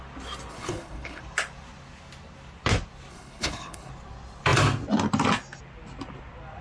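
Knocks and clunks of a plastic microwave rice cooker being lifted out of a microwave and set down on a wooden board, with the loudest clunks about three and five seconds in.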